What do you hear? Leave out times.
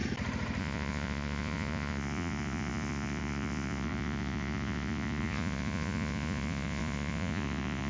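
Tractor engine powering a water-well drilling rig, running steadily while the rig's hydraulics pull drill pipes out of the well; its tone shifts in steps several times.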